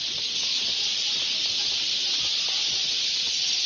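Steady high-pitched chorus of insects, with a few short bird chirps and soft footsteps on paving.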